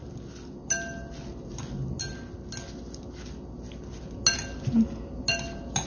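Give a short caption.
Spoon and chopsticks clinking against a glass mixing bowl while tossing salad: a string of sharp, irregular clinks, each with a short glassy ring.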